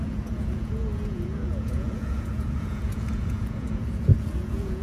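Steady hum of a Boeing 787-10 airliner cabin, with faint voices of other passengers in the background. A single short, low thump about four seconds in.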